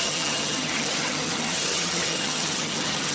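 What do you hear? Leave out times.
Pressure washer running steadily: a low hum with a faint high whine over the even hiss of the water jet striking an alloy wheel.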